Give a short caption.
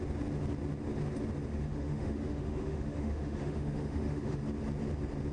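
Turboprop airliner's engines heard from inside the cabin while taxiing after landing.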